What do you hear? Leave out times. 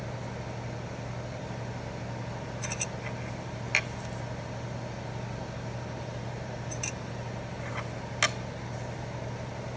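Metal rings of a fabric martingale dog collar clicking lightly now and then as the collar is handled and its loop pulled, over a steady low hum.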